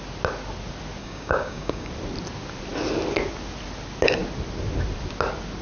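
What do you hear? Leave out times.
Close-miked ASMR 'tk tk' mouth sounds.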